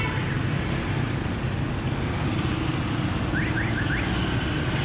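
Busy road traffic: cars, motorcycles and auto-rickshaws running past in a steady, loud rumble, with a steady engine hum through the second half and a few short rising chirps about three and a half seconds in.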